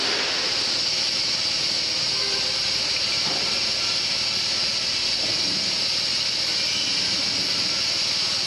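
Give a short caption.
Bubble film making machine running, a loud steady hiss with a machine hum beneath it.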